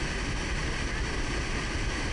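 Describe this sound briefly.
Steady, even rush of a waterfall pouring into a pool.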